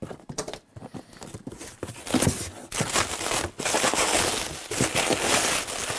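Plastic bubble wrap and a cardboard shipping box rustling and crinkling as a graphics card is unpacked by hand, a dense crackle that starts about half a second in.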